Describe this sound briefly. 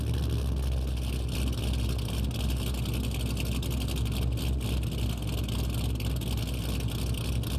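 A 2008 Ford Mustang Bullitt's 4.6-litre V8 is running through long-tube headers, an X-pipe, muffler-delete straight pipes and Hot Rod cams. It starts up and settles into an idle. Three quick revs are blipped.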